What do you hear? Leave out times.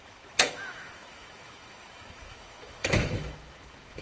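A few sharp knocks against faint background.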